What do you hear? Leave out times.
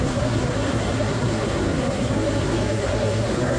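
Automatic car wash tunnel equipment running: a loud, constant wash of machine noise with a steady tone through it.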